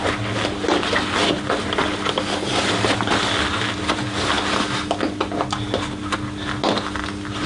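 Buckles clicking and webbing straps rustling as a tactical vest's side cummerbund and belt are fastened on the wearer, with a sharp click about half a second in and a louder one near the end, over a steady low hum.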